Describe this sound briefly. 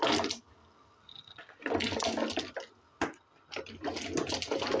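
Peeled potato pieces dropped and tipped into an aluminium pot of water, splashing in several separate bursts.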